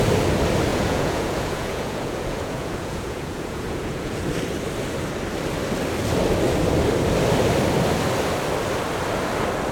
sound of the waves
Zoom H6 + Rode NT4
Taitung County, Taiwan, 29 October